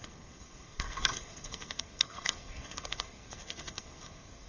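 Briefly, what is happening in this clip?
A Eurasian blackbird bathing in a shallow bird-bath dish: faint, short flurries of splashing as it flicks its wings in the water, several times.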